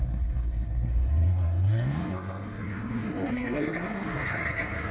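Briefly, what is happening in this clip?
McLaren supercar's twin-turbo V8 accelerating hard.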